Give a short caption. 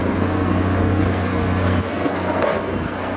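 Heavy slag-handling machine's engine running steadily with a low hum, with a couple of faint knocks.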